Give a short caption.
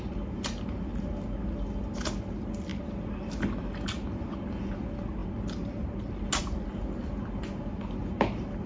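Close-miked mukbang eating: wet chewing, lip smacks and squishy handling of braised pork ribs and rice eaten by hand, with scattered sharp clicks over a steady low hum.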